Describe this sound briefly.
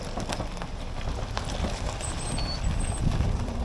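Low steady rumble of a slow-moving four-wheel-drive vehicle, with scattered crunches and crackles from loose stones and gravel.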